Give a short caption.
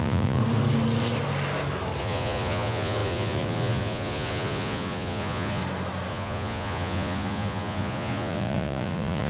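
Racing trucks' diesel engines running hard as they pass on a circuit, the engine note rising and falling with throttle and gear changes.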